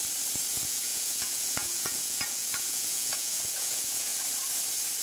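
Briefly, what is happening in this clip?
Spiced tomato-onion masala paste sizzling in oil in a pan, stirred and scraped with a spatula that clicks against the pan now and then.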